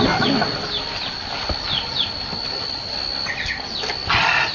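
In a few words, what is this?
pouring liquid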